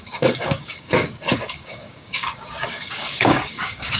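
Scattered light clicks and taps from a hot glue gun and a cardboard tissue box being handled, about half a dozen in all, with a sharper knock about three and a half seconds in.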